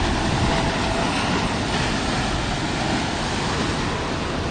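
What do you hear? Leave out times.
Sea waves rolling in and breaking against a stone breakwater, a continuous rushing wash of surf, with wind buffeting the microphone.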